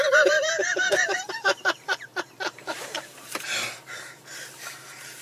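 A man laughing heartily: a run of quick, rising 'ha' pulses that fades over a few seconds into quieter, breathy chuckles.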